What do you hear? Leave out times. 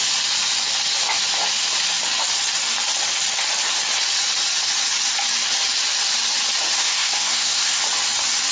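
Cornstarch-dusted crab pieces sizzling steadily as they fry over low heat in a little oil in a wok. Occasional light taps and scrapes of tongs and a spatula turning the pieces.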